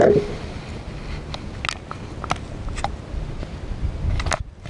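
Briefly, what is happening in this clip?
Close handling noise while a small largemouth bass is held to be unhooked with fishing pliers.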